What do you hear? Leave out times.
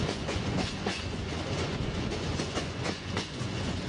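Passenger carriage of a diesel-hauled regional train running at speed, heard at a carriage window: a steady rushing rumble with the wheels clattering irregularly over the rail joints.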